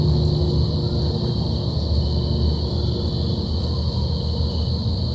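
A low, steady droning hum of unknown origin, slowly easing a little in level, with a steady high-pitched whine over it.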